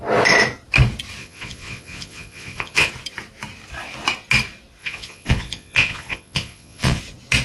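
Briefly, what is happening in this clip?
Kitchen handling sounds while paratha dough is being worked on a counter: irregular knocks and clicks of utensils and dishes.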